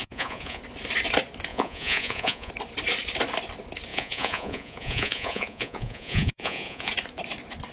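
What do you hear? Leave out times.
Wet sponge squelching and swishing through thick foamy cleaner in a toilet bowl, the foam crackling and popping, broken by a few brief gaps.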